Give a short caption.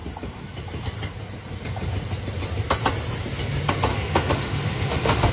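Rapid Marine Liner electric multiple-unit train approaching and passing at speed, its wheels clattering rhythmically over rail joints.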